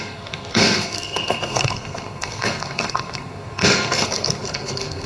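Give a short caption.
Scattered sharp clicks and knocks, about half a dozen loud ones at uneven intervals, from a TSA combination lock on a hard-shell suitcase as its number wheels are turned to 000 and its reset is pressed.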